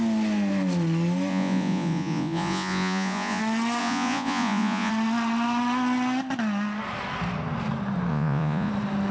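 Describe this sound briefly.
Rally car engine working hard through a stage. The revs climb and drop again and again as it accelerates, shifts and lifts off for corners.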